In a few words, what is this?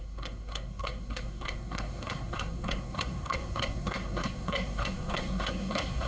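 alarm clock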